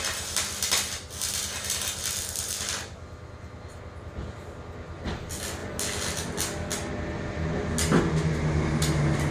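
Stick (MMA) welding arc crackling and spitting, which stops about two and a half seconds in. A few sharp taps follow as the flux-coated electrode is struck against the work, and a steady low hum comes up near the end. The electrode tip has lost its flux coating, leaving bare wire sticking out, which makes the arc hard to strike.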